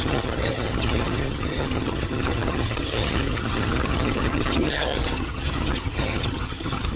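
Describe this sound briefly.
Mountain bike riding fast down a rough dirt and rock singletrack: tyres rolling over gravel and stones and the bike rattling, with wind buffeting the microphone. A few louder knocks and scrapes stand out along the way.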